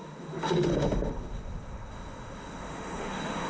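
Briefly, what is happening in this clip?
Brown-eared bulbul bathing in a water container, its wings splashing the water in bouts.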